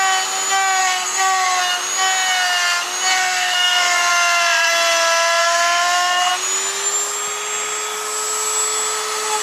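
Small plunge router whining at high speed while its thin straight bit cuts a shallow round recess into wood for a coin inlay. The level pulses as the bit is worked into the cut, the pitch sags under load, and about two-thirds of the way in the tone shifts higher and slightly quieter as the cutting eases.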